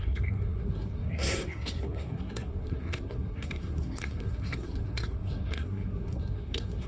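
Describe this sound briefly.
Close-miked chewing of pasta and meatballs.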